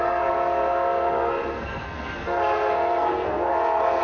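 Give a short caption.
Grade-crossing warning bell ringing steadily.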